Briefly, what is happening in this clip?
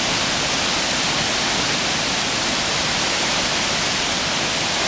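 Shiraito Falls' many curtains of water pouring into the plunge pool: a steady, even rush of falling water.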